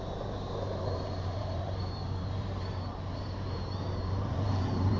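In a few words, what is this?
quadcopter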